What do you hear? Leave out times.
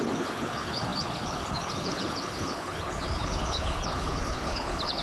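SNCF BB 75000 class diesel-electric locomotive drawing near at the head of a train of hopper wagons.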